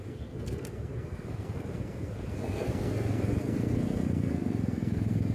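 Low rumble of surf and wind buffeting the microphone, growing louder about two and a half seconds in.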